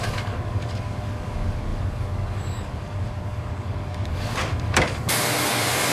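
Steady low industrial machinery hum with a few brief whooshing swells. About four and a half seconds in it changes abruptly to a steady loud hiss.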